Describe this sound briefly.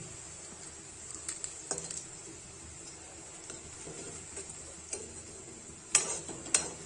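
Spring onion pakoras deep-frying in oil in a steel kadhai on a medium-high flame, a steady sizzle as they crisp. A perforated steel slotted spoon stirs and scrapes them, striking the pan in several sharp clinks.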